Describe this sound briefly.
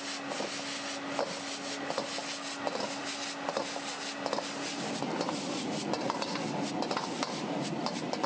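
Rice noodles stir-fried in a wok over a gas burner: the burner's steady rush, with a metal ladle scraping and knocking against the wok.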